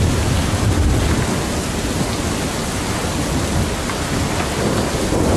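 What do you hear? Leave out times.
Thunderstorm: steady heavy rain with rolling thunder.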